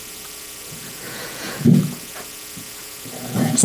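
Low steady electrical hum on the meeting-room sound system, broken about halfway through by a single dull thump and by another starting right at the end: bumps on the table microphone as people step up to it.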